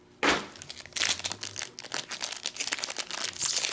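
Foil trading-card pack crinkling as it is handled and pulled open by hand, with one sharp crackle about half a second in followed by dense, rapid crinkling.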